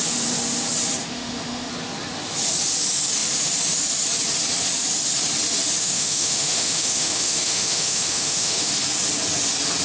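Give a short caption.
Compressed-air gravity-feed spray gun hissing steadily as paint is sprayed.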